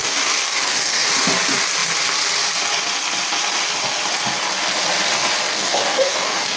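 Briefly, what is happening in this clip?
Hot oil sizzling steadily in a kadai as handfuls of freshly washed water clover leaves (sunusunia saag) are tossed in to fry.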